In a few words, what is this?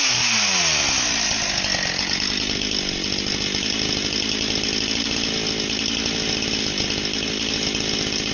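chainsaw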